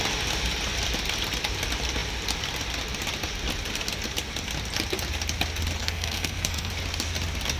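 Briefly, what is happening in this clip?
Light rain falling, with many small drops ticking close by over a steady hiss.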